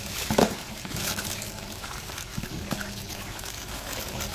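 Clear plastic bag crinkling and rustling as it is handled, with a couple of louder crackles about half a second in.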